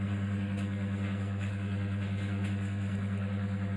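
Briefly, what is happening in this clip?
A steady low mechanical hum, with a few sharp clicks and light crinkling as a kitten plays on a plastic sheet around a plastic ball-track toy.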